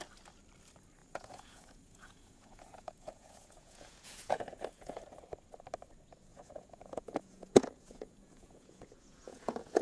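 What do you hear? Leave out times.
Fishing gear being handled in tall grass.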